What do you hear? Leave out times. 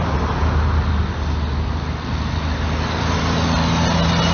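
Road traffic passing close by.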